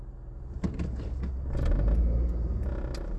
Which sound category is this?
Soundscapes > Other